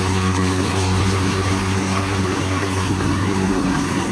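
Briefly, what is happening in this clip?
Diesel engines of two Kubota tractors running steadily under heavy load as one tows the other and its loaded trolley. The low engine note slowly fades as they draw away.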